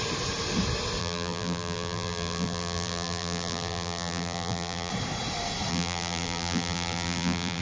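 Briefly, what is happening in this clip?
Double-headed steam train of an AC16 and a PB15 locomotive rolling slowly past, with a steady hiss of steam.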